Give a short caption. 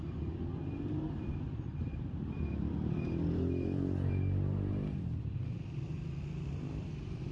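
Street traffic: motor vehicle engines running.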